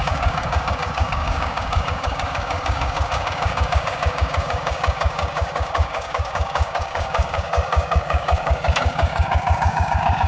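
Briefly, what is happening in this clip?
Two-wheel walking tractor's single-cylinder diesel engine running steadily as it pulls a rice seeder and rake.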